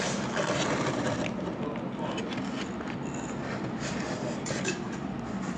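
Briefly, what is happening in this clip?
Cardboard pizza box being handled and its lid opened.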